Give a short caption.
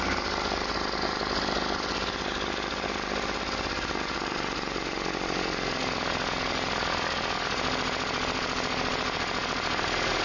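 Honda NS250F's two-stroke V-twin engine running at a steady, rattly idle, started for the first time in a long while after work on its overflowing carburetors.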